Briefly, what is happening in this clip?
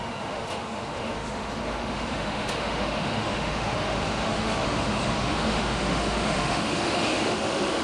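Steady rain falling on a steel drum, with scattered drips ticking.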